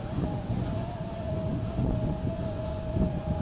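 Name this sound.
vehicle motor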